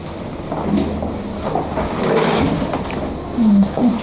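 Pages of a large paper register being handled on an office desk, with a rustling burst loudest about halfway through. A brief murmur of a voice comes near the end.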